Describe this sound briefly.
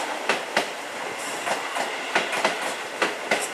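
Seibu 20000 series electric train pulling into the platform and slowing: wheels clicking irregularly over rail joints, with a high steady squeal and a motor whine that falls slowly in pitch as it brakes.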